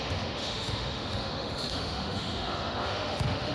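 Ball impacts on an indoor volleyball court, heard over the echoing noise of a large gym hall. There are a few sharp smacks and one loud thump about three seconds in.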